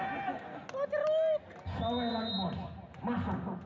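Men's voices calling and shouting over crowd chatter, the loudest call about a second in, with a few sharp clicks around it.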